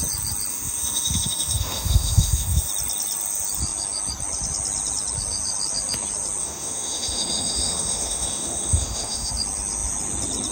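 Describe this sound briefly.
Insects chirping in repeated high-pitched pulsed trills, faint.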